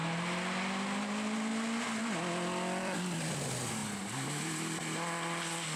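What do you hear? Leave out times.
A classic Volkswagen Beetle rally car's air-cooled flat-four engine under hard acceleration.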